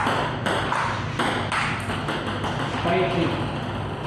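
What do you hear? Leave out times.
Table tennis rally: the celluloid/plastic ball clicking off paddles and the table again and again in quick, uneven succession, with short shouts of voices between points.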